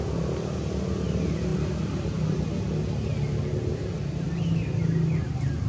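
Outdoor ambience: a steady low rumble, with a few faint, short, falling chirps about one and a half seconds in and a quick run of them near the end.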